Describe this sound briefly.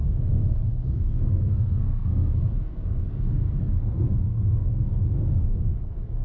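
Car driving at highway speed, heard from inside the cabin.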